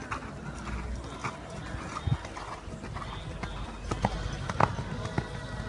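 Oldenburg sport horse cantering on a sand arena: dull hoofbeats, with a few louder thuds, the loudest about four and a half seconds in.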